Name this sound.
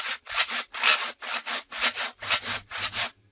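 hand saw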